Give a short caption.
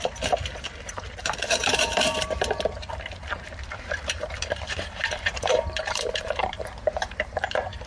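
Labrador retriever eating kibble and rice from a stainless steel bowl: irregular crunching, chewing and licking.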